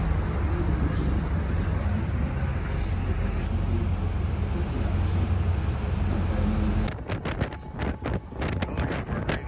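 Steady low rumble of wind and the engines of a moving passenger ferry on its open deck. About six and a half seconds in it cuts to gusty wind buffeting the microphone.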